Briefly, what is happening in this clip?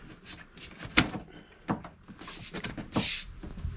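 Irregular clicks, knocks and rattles of hand tools on the cold air intake's fittings as its hose clamps are snugged up.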